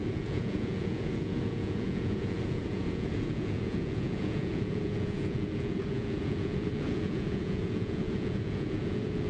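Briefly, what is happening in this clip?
Boeing 777-300ER cabin noise on final approach, heard from a window seat beside the wing: the GE90 turbofan engines and the airflow make a steady, loud rumble with a constant hum.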